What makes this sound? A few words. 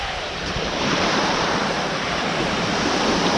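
ocean surf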